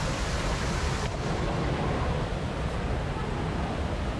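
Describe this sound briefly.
Waterfall rushing.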